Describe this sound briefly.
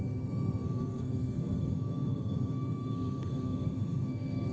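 Cabin noise of an airliner climbing just after takeoff: the jet engines give a loud, steady rumble with a thin steady whine over it.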